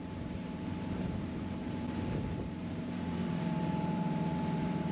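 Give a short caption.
Motorboat engine running steadily under way.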